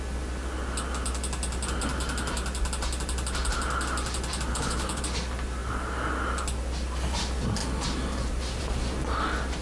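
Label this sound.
mouse wheel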